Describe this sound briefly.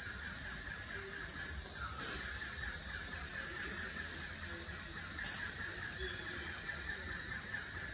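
Insects droning in a steady, high-pitched chorus.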